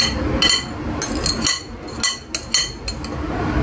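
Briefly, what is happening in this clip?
A glass bowl clinking about a dozen times at irregular intervals, short sharp clinks with a high ring, as it is tipped and handled over a clay tagine to empty out the last of the spiced water.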